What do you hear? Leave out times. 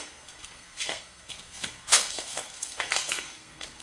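Scattered clicks and knocks from someone moving through an empty room and handling things.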